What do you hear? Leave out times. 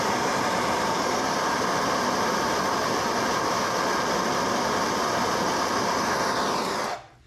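Hose-fed gas torch burning with a steady rushing hiss as its flame heats a rivet cable end packed with flux solder paste to solder it onto a throttle cable.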